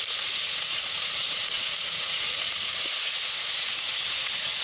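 Raw pork pieces sizzling hard in hot oil with sliced onions and red chillies in a metal wok, a steady frying hiss. A single sharp pop stands out about three seconds in.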